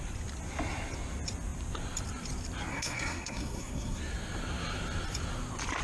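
Small clicks and rustles of a small northern pike being handled and unhooked from a lure by hand, over the side of a boat. About five and a half seconds in, a sudden louder burst of noise lasts about a second.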